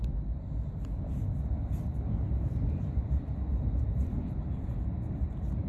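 A steady low outdoor rumble, with faint, scattered flicks of paper trading cards being slid and sorted by hand.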